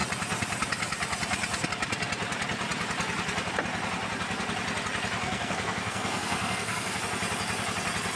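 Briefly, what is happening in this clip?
Log band sawmill running steadily while its blade saws a mahogany log in repeated passes.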